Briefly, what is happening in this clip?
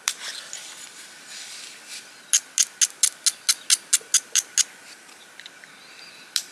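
Pressure flaking a grey stone flake with a pointed flaker against a leather hand pad.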